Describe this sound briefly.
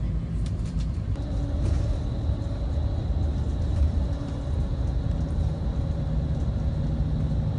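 Engine drone and road rumble heard from inside a moving coach bus, steady throughout, with the engine note shifting a few times.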